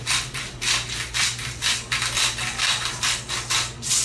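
Hand-twisted sea salt grinder crunching out salt, a gritty rasp repeating about three times a second and stopping near the end.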